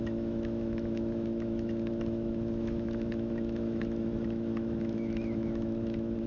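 Honda CBR1000RR's inline-four engine holding a steady cruising note at constant speed, heard from the rider's seat over wind rush and wet-road noise, with scattered light ticks of rain.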